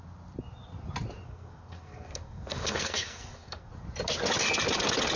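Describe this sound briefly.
Lawn mower's Briggs & Stratton engine, primed by fuel poured straight into the carburettor.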